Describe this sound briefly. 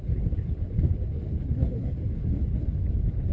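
Wind rumble on a bicycle-mounted camera's microphone while riding, mixed with tyre noise on a wet road.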